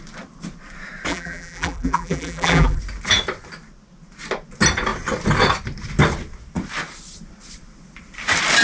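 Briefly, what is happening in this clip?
Irregular knocks, clunks and rattles of stored wooden pieces and odds and ends being shifted about by hand while rummaging through a pile.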